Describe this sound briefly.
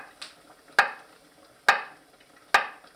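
Kitchen work sounds. First a clatter.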